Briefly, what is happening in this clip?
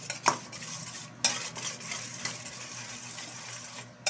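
A wire whisk beating egg yolks in a stainless steel mixing bowl: quick, steady scraping and clicking of the wires against the metal, with a few louder clinks.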